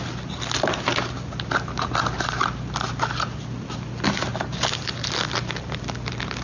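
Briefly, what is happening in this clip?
Small blind-box packaging being torn open and crinkled by hand.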